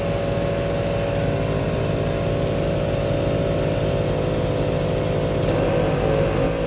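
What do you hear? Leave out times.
ARB 12-volt electric air compressors running steadily, inflating large off-road tyres as they near 40 psi.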